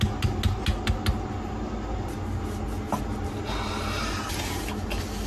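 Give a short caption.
Kitchen food-prep handling: scattered clicks, scrapes and rustling of utensils and food.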